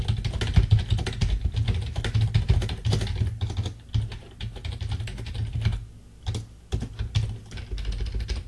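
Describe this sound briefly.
Typing on a computer keyboard: faint, irregular runs of key clicks.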